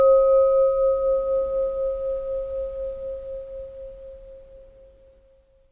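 The ringing tail of a single chime: one clear bell-like tone with fainter higher overtones, decaying steadily and dying away about four and a half seconds in. It marks the end of the countdown timer.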